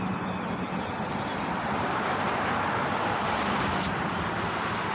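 Street traffic: a vehicle passing on the road, with tyre and engine noise swelling about two to three seconds in, and a few short high chirps from a bird.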